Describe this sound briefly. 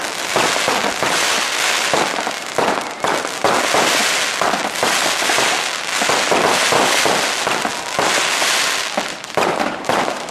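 Fireworks display: a dense run of bangs and crackling bursts.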